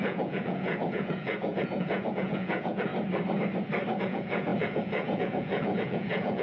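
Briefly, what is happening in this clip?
Caprotti-valve-geared BR Standard Class 5 steam locomotive working hard with a train: a fast, steady rhythm of sharp exhaust beats, with the coaches' wheels clattering over rail joints.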